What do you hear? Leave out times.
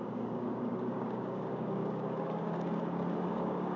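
Toyota Celica's engine heard from inside the cabin under hard driving.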